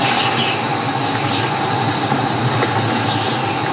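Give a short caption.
Steady storm wind noise.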